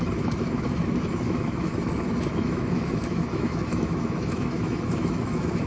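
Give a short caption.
Water at a full rolling boil in a glass electric kettle: a steady, low bubbling rumble.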